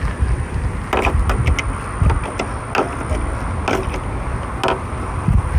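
Irregular sharp plastic clicks and knocks, about a dozen, from a metal tool prying at the plastic latch and trim around a car's headlight housing, with a few quick ones close together near the end. A low rumble sits under them.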